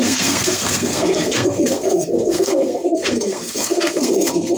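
Domestic pigeons cooing continuously in a loft, a layered murmur of many overlapping coos, with a few short clicks mixed in.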